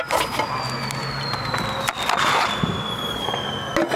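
Crackling and snapping from the lit fuse of a consumer firework cake, ending in a sharp bang as the cake fires its first shot. Underneath, a thin high tone sinks slowly in pitch.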